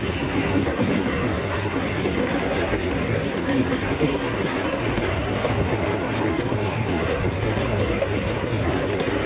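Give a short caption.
Freight cars of an intermodal piggyback train rolling past close by: a steady rumble of steel wheels on rail with the clickety-clack of wheels over rail joints.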